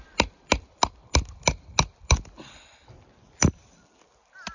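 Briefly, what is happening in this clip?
Hammer striking a metal shingle-removal tool wedged under an asphalt shingle, driving it against a high-set roofing nail to pry it loose.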